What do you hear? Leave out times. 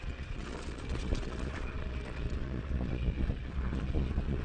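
Wind buffeting the microphone of a helmet-mounted camera on a fast mountain bike descent, mixed with the tyres and bike rattling over dirt and small rocks. It grows steadily louder as the speed picks up.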